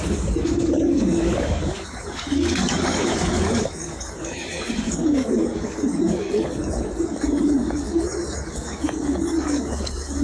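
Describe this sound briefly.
A flock of domestic fancy pigeons cooing continuously, many low, warbling coos overlapping.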